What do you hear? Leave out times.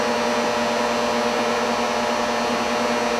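Homemade induction heater running under load as it heats an iron billet, its cooling fan giving a steady whir with a constant hum underneath.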